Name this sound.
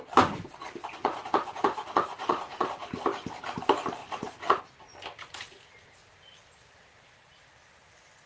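animal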